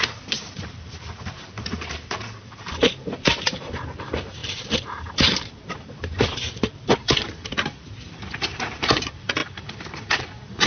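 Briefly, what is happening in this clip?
Bamboo poles knocking and clattering as they are set down on a pile.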